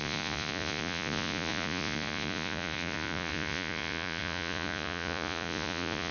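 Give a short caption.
Freight cars of a long train rolling past at speed: a steady rumble with clickety-clack of steel wheels over the rail joints.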